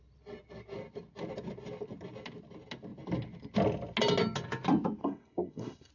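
Hand working the deflection yoke's 8-pin plug and wiring harness loose: wires and plastic rubbing, with a run of clicks and scrapes that is loudest about three and a half to four and a half seconds in.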